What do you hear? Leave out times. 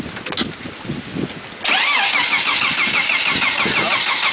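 Starter motor cranking a 1999 Volvo V70's 2.4-litre non-turbo five-cylinder engine on a cold start.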